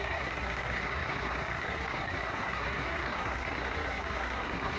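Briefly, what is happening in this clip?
Scania P114 380's 11-litre straight-six diesel idling steadily, with a constant low rumble.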